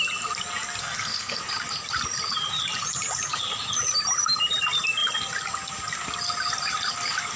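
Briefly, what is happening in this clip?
Stream water trickling steadily. Short bird chirps, quick runs of high notes and brief falling whistles come and go on top of it.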